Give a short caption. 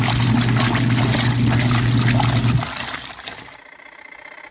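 Wash motor of a KUPPET twin-tub mini washing machine humming as the agitator churns soapy water and clothes, with steady sloshing and splashing.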